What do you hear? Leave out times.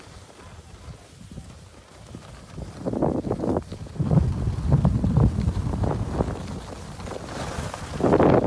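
Wind buffeting the microphone of a camera carried at speed down a groomed snow piste, rushing in loud surges.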